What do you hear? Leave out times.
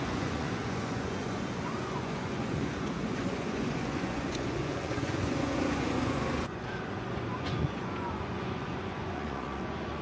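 Steady street background noise.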